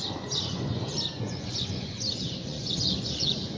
Soundscapes > Nature
Sound-of-Nature-With-Thunderstorm 1
Hear the thunder storm sound, great for making a video or as a background audio for game makers !!
thunder, rolling-thunder, weather, thunderstorm, thunder-storm, nature